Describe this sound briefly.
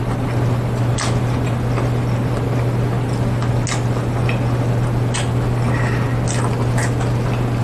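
Close-miked mouth chewing.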